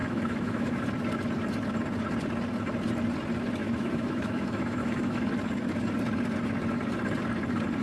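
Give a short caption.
Mustard oil expeller machine running steadily: an even mechanical hum with a constant low tone and a steady higher whine.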